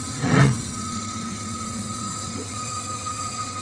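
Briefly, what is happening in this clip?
Small DIY CNC machine spot-drilling an aluminium block: the spindle and drive motors run steadily with a high whine and a lower hum that shifts in pitch as the machine moves.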